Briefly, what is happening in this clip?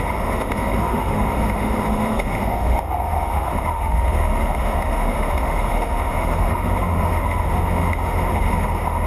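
Racing kart engine running at speed, recorded onboard, its pitch rising and falling as the driver works the throttle, over a heavy steady rumble.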